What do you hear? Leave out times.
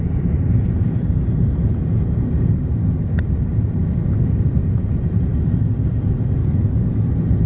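Steady in-cabin rumble of an Airbus A330-300 on approach, with engine and airflow noise heard from a seat over the wing with the flaps extended.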